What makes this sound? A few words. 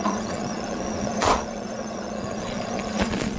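toy motor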